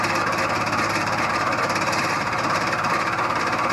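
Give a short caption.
Harbor Freight mill-drill-lathe combo running with a fly cutter taking a facing cut across a metal block: steady machine noise with a rhythmic knocking from the cutter.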